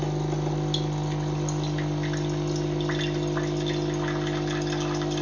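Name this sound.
coffee machine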